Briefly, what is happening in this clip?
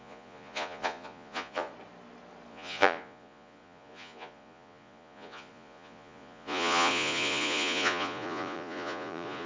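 A vertical bandsaw cutting a metal plate.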